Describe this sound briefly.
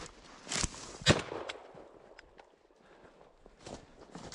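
Footsteps crunching through snow and brush, broken by several sharp knocks.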